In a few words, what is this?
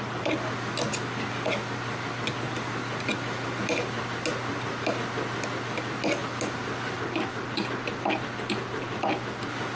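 knitting loom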